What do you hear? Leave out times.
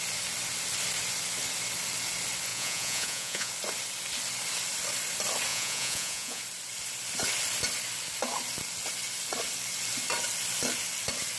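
Chicken, ginger, onion and wood ear mushroom sizzling in a hot wok while a slotted metal spatula stirs them, its edge knocking and scraping against the pan in irregular strokes.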